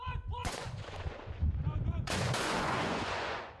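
A shoulder-launched anti-tank weapon fires with a loud blast about two seconds in, which rolls away over about a second and a half. Before it come short shouts and a single sharp crack.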